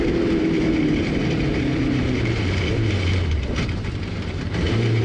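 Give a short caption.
Cross kart engine running under load at high, steady revs.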